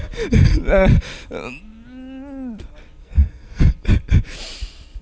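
A man's voice in a pause: a few muffled words, then a drawn-out hesitation sound ('uhh') that rises and falls in pitch for about a second. It is followed by several short knocks and a brief breathy hiss.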